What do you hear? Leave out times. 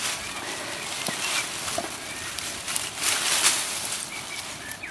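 Long grass rustling and brushing close to the microphone as it moves through the stems.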